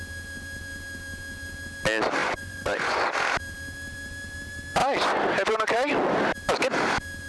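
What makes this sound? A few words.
aircraft engine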